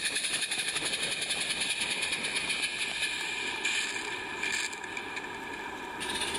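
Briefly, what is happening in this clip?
A 16 mm scale live-steam garden railway locomotive running, heard close up from a wagon it is coupled to: a steady hiss of steam with the running noise of wheels on the track.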